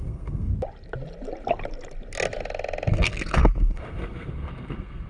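Wind buffeting the microphone on a small fishing boat at sea, with a low rumble throughout. About two and a half seconds in comes a short buzzing rattle, and a low thump follows about a second later.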